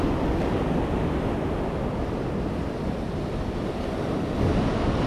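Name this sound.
ocean waves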